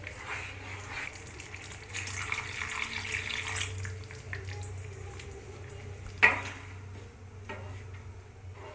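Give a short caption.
A wooden spatula stirring a pan of liquid onion-garlic soup: wet sloshing and sizzling with light scrapes and taps against the pan.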